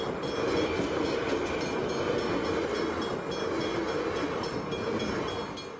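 A loud, dense clattering noise with a faint high squeal over it, starting suddenly and fading out near the end.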